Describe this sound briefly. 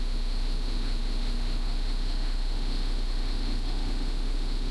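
A ferry's engine running steadily underway, a constant low drone with a steady hum over it, and wind buffeting the microphone.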